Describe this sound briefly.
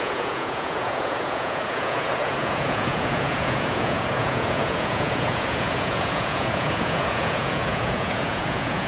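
Rain-swollen mountain stream rushing over rocks in a small waterfall.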